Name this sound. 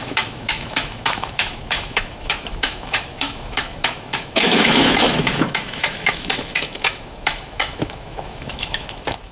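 hatchet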